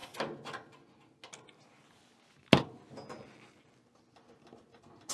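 Light clicks of brass fittings being handled, one sharp click about halfway, then a brief hiss near the end: wireless refrigerant probes coming off the air-conditioner's Schrader service ports, letting out a tiny puff of refrigerant.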